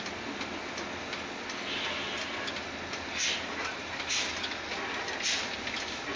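A vehicle driving, heard from inside: a steady low engine and road rumble, with three short clicks or rattles about a second apart midway through.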